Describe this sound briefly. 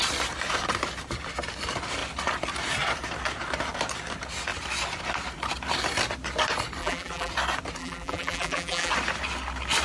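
A sheet of white paper crinkling and rustling as hands fold and press it along its pre-creased triangular pleats, with many small, irregular crisp crackles.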